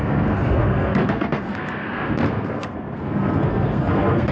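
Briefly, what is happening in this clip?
Aerial fireworks shells bursting overhead in quick succession: a continuous rumble of booms.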